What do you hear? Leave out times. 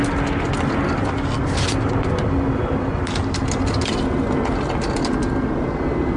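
An engine passing at a distance.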